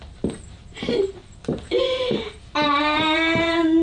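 A woman's wordless voice: a short vocal sound about halfway through, then one long held note near the end, with a few sharp clicks under it.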